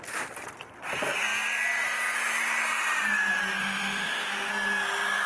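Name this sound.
power tool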